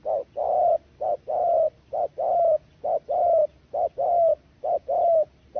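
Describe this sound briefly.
Spotted dove cooing.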